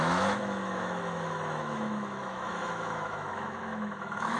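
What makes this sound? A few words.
diesel engine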